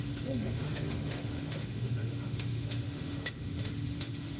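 Cubed beef sizzling on a steel teppanyaki griddle while a chef's metal spatulas repeatedly scrape and clack against the plate, over a steady low hum.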